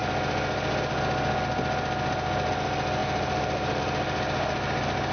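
Small generator engine running steadily on syngas from a downdraft gasifier, an even mechanical drone with a constant pitch.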